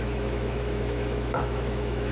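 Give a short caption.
Hands pressing and patting shredded kunafa dough down into a metal pan, with soft rustling of the strands and scattered light taps against the pan. A steady low hum runs underneath.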